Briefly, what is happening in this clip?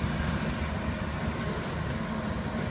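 Kyoto Tango Railway diesel railcar engine running, a steady low rumble.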